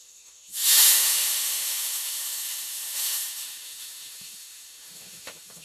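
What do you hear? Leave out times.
Water splashing in a series of noisy bursts.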